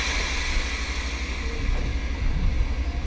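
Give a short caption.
A JNR Class 9600 steam locomotive worked on compressed air instead of steam. Air hisses from it in short bursts.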